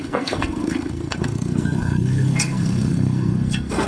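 A motor vehicle engine running close by, swelling in the middle and easing near the end, with a few sharp clinks of steel trowels on brick and mortar, the loudest near the end.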